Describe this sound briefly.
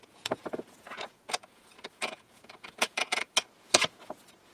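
Small metal screws and nuts clicking and clinking against tools and the workbench as they are taken out and handled with needle-nose pliers.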